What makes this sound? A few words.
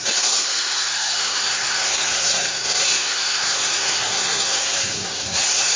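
electric drill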